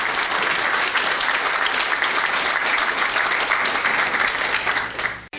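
Audience applause: dense, steady clapping that cuts off suddenly near the end.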